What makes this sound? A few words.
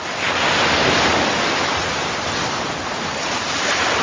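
rushing noise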